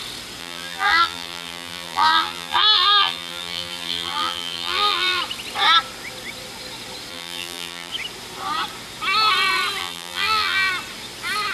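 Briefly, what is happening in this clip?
Large birds calling.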